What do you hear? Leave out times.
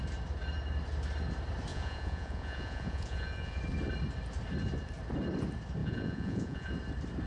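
Kansas City Southern GE ES44AC diesel locomotives leading a grain train: a steady low engine rumble that builds as the train approaches.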